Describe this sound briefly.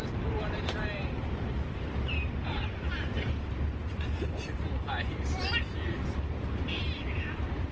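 Steady low rumble of a moving passenger train heard inside the carriage, with a baby's short high squeals and adults' cooing and laughter over it.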